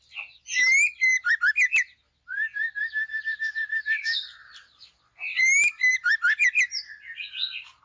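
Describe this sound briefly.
White-rumped shama (murai batu) singing loudly: a long run of varied whistled phrases, with quick rising and falling notes and fast trills, broken by short pauses.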